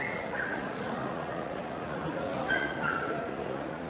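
Dogs whining with a few short, high yips, twice in quick pairs, over a steady murmur of voices.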